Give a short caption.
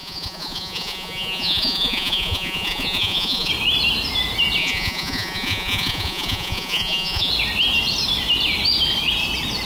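Several small songbirds singing together, a busy overlapping run of high chirps and trills.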